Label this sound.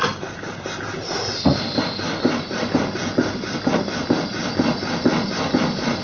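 gas torch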